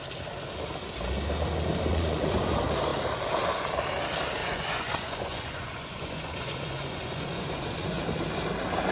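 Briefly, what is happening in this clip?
Convoy of SUVs, among them a UAZ Patriot and a Renault Duster, driving one after another through a shallow river ford: engines running, with water sloshing and splashing from the tyres.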